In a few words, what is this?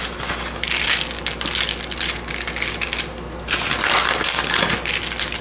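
tortilla chips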